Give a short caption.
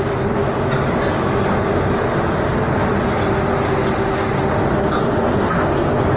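Steady loud rushing noise with a constant low hum from running kitchen equipment.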